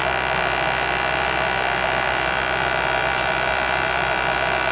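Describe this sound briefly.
Steady electrical hum from running equipment.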